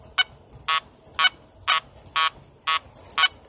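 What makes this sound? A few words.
metal detector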